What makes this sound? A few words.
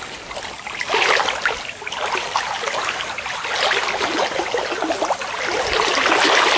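river water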